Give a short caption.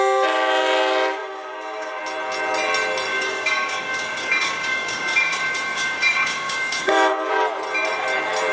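Amtrak Pacific Surfliner train arriving with its cab-car horn sounding.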